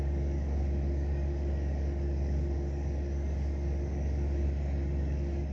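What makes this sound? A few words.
diesel engine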